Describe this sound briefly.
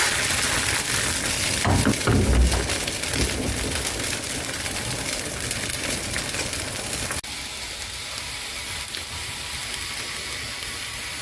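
Thin pancake frying in a pan: a steady sizzling hiss.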